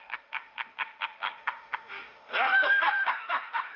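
A man laughing in a quick run of short "ha" beats, about four to five a second, with a louder, longer stretch of laughter about two and a half seconds in.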